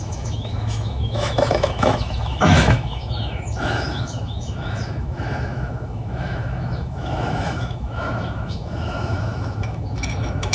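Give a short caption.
Small birds chirping outside over a steady low hum.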